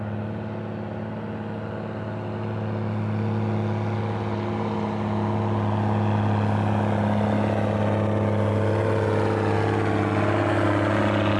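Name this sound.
truck engine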